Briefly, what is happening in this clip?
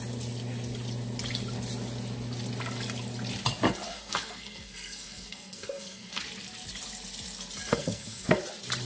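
Tap water running into a kitchen sink and an aluminium pot while peeled sweet potatoes and a peeler are rinsed, with a few sharp knocks and clinks of the utensils against the pot.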